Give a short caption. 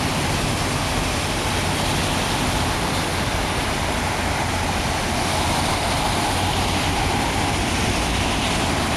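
Steady rushing of rain and floodwater.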